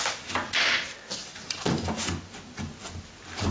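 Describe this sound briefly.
Particleboard furniture panels being pressed together by hand onto wooden dowels: a series of irregular knocks, scrapes and rustles.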